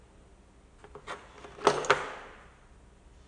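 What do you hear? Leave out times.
Hands handling small accessories in a plastic tool case: faint rustling.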